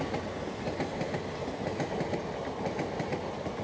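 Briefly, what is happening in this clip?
An Indian Railways express of ICF coaches hauled by a WAP4 electric locomotive passing at speed.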